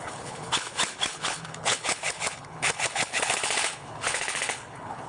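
Airsoft guns firing: a few single shots about half a second in, then short bursts, and a quick full-auto string of about 15 to 16 sharp snaps a second a little past the middle.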